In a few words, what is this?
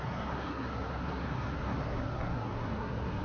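truck engine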